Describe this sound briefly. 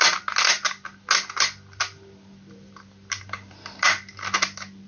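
Sengso Rubik's Clock puzzle being handled: irregular sharp plastic clicks as its dials are turned and its pins pushed.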